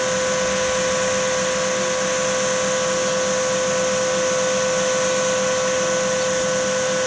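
A steady, unchanging machine-like hum: a constant mid-pitched whine over an even hiss.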